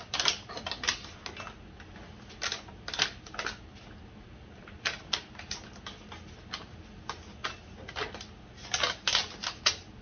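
Mylar bag crinkling and crackling in short irregular bursts as its top is pressed shut between the jaws of a hot handheld heat sealer.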